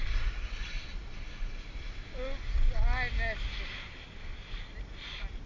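Skis carving and scraping over hard, windblown snow, with wind buffeting the camera microphone as a gusty low rumble. About halfway through comes a short run of high, bending squeaks or calls.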